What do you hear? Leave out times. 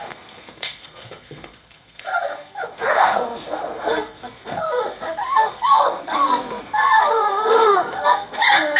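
A litter of three-week-old Doberman puppies crying.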